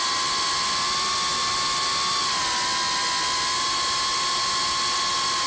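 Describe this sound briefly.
Geprc Cinelog35 FPV drone's brushless motors and ducted propellers whining steadily at cruise, over a loud rush of air.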